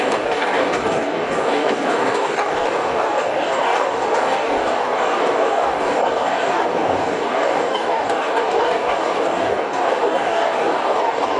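White Pass and Yukon Route train rolling along, heard from aboard: a steady rumble of wheels on rail with irregular clicks and clacks over the rail joints.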